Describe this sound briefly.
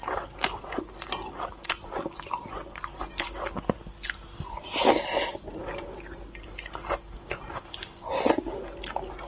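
Close-miked biting and chewing of soft, fluffy shaved ice dusted with matcha and milk powder: irregular crunches and crackles, with louder bites now and then.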